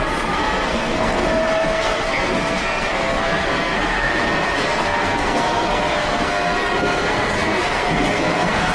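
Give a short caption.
JR East 719 series electric multiple unit heard from on board while running.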